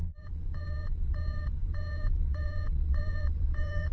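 Audi RS5 cabin warning chime beeping steadily, a little under twice a second, with the cluster's 'switch off ignition before leaving car' warning showing. Beneath it is the low, steady drone of the 4.2 V8 at idle.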